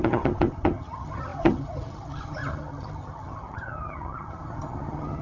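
Rapid knocking, about ten raps a second for about a second, then two more raps and a single harder knock about one and a half seconds in.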